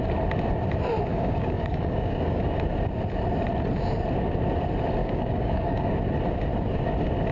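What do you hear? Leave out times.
Steady rolling rumble of a bicycle on a bridge's wooden plank deck.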